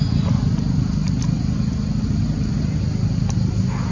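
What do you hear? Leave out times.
Steady low engine-like hum, like a motor vehicle running nearby.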